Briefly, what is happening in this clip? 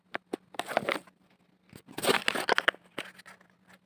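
Handling noise from the camera being moved.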